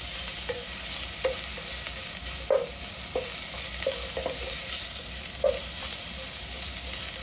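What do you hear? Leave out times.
Garlic, onion and ginger sizzling in hot oil in a nonstick pot while a wooden spatula stirs and scrapes them, with a few sharp knocks of the spatula against the pot.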